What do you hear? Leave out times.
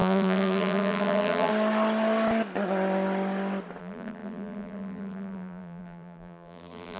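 Hillclimb race cars accelerating hard out of a hairpin one after another, including a Lancia Delta Integrale. Their engines are revved high, and the pitch climbs and drops again at each gear change.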